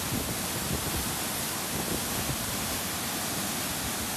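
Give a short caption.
Fast-flowing mountain stream water, a steady rushing hiss that never lets up.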